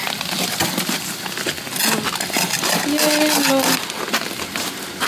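Footsteps crunching and crackling on icy snow, a quick run of short crisp crunches. A brief steady hum comes about three seconds in.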